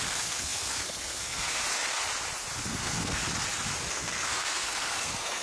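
Rushing noise of a downhill ski run: wind buffeting the microphone and skis sliding on snow, swelling and easing every second or so.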